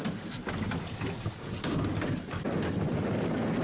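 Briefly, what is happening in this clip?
Wind rumbling on the microphone over water and boat noise in an open aluminium boat at sea, with a few sharp knocks.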